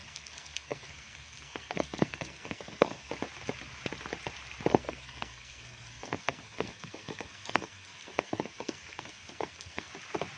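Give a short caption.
Steady rain falling on foliage, mud and puddles.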